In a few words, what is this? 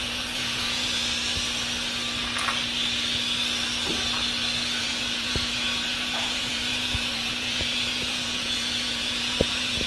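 RC motorcycle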